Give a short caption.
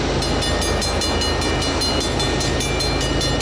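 Approaching GE ES44AC diesel locomotives with a steady low engine drone.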